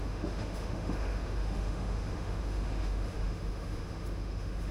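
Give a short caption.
Steady low hum of an amusement arcade's background.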